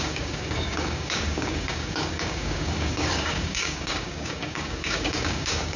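Steel spoon stirring and scraping thick masala gravy in a steel kadhai, with repeated sharp clicks where the spoon knocks the pan's sides. A low sizzle comes from the gravy cooking over the gas flame.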